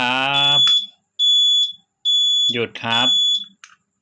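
Turn-signal warning beeper on a Keeway Superlight 200 motorcycle, sounding with a newly fitted flasher relay as the left indicator flashes. Four even, high-pitched beeps, a little over one a second, stop after the switch is pressed to cancel the signal.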